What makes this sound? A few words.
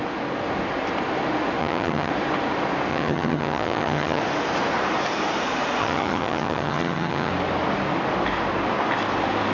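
wind noise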